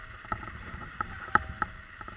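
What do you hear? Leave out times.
Wheels rolling down a rutted, snow-covered track: a steady crunching hiss of snow with frequent irregular sharp clicks and knocks from the bumps.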